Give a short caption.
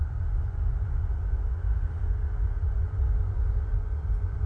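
Steady low engine rumble, growing slightly louder as a diesel locomotive approaches.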